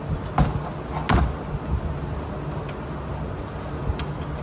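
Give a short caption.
Irregular metallic clicks and taps of a hand wrench working a 12 mm bolt loose from the CRX's stabilizer bar.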